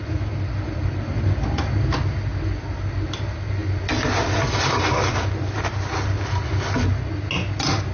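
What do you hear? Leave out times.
Flatbread being handled in a non-stick frying pan on the stove.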